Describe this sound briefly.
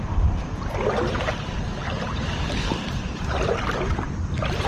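Shallow creek water sloshing and trickling.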